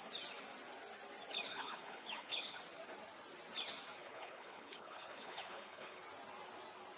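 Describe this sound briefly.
Steady, high-pitched chorus of insects in roadside jungle.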